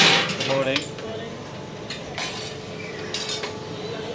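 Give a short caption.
Stainless-steel chafing dish lids and serving utensils clattering and clinking against the metal dishes and a plate, in several bursts.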